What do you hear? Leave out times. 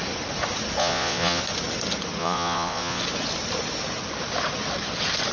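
Rustling of leafy brush with a few sharp snaps or clicks, as someone moves through scrub over rock.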